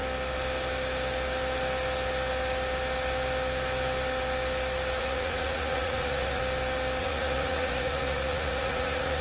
Sound effects > Other mechanisms, engines, machines
Personal battery powered fan - 3 (20cm away) MKE600
Subject : A small personal usb c battery powered fan. 4 Bladed about 5cm blade to blade. Date YMD : 2025 July 23 Early morning. Location : France indoors. Sennheiser MKE600 with stock windcover P48, no filter. Weather : Processing : Trimmed and normalised in Audacity.
FR-AV2, in-proximity, noise, Sennheiser, Shotgun-microphone